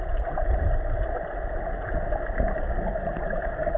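Muffled underwater ambience picked up by a submerged camera: a steady watery hiss and low rumble, with a few faint clicks.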